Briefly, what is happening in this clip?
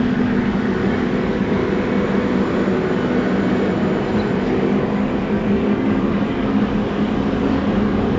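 Large diesel farm machines driving past: a Fendt 1050 tractor pulling a grain wagon and a New Holland CR10.90 tracked combine, a steady loud engine drone.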